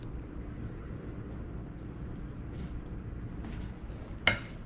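Knife and fork cutting through fried chicken on a ceramic platter, over a steady low background hum. There are a few faint clicks and one short, ringing clink of metal cutlery against the platter about four and a half seconds in.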